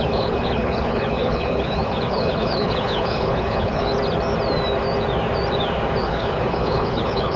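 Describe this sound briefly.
Boeing 737-800's CFM56 jet engines running at low power as the airliner rolls slowly after landing.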